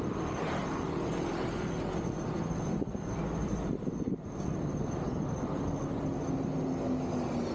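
Steady motor traffic on a busy main road: engines and tyres of passing vehicles in a constant noisy din, with engine tones shifting as vehicles go by.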